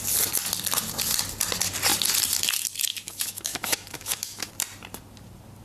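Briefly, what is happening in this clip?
Crinkling and rustling of a handmade paper sticker being peeled from its backing and pressed down onto a notebook page.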